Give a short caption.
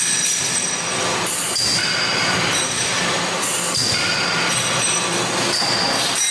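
Automatic cartridge assembly machine running: a steady mechanical clatter of metal parts.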